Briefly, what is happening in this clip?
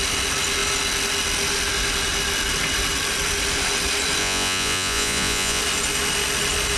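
Home-built motorized rail trolley running along old rusty rails. Its wheels make a steady low rumble on the track, with a steady whine over it and occasional light knocks.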